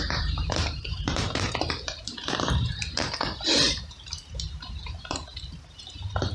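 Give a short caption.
A tabby cat chewing pieces of cooked veal: quick, irregular chewing and biting clicks, with a steady low rumble underneath.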